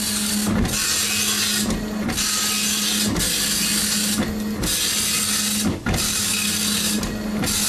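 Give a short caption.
Desktop printer printing line by line.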